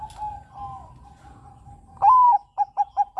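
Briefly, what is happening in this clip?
Zebra dove (perkutut) cooing.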